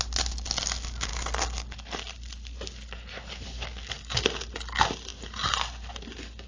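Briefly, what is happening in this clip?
Close-miked crunching and chewing of a macaron coated in a hardened tanghulu sugar-syrup shell.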